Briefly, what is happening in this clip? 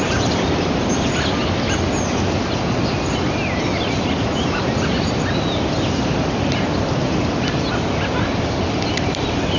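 Outdoor garden ambience: a steady background hiss with scattered small bird chirps and a couple of sharp clicks.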